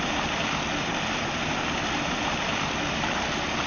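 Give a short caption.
Fountain jets arcing and splashing into a stone basin close by: a steady rush of falling water.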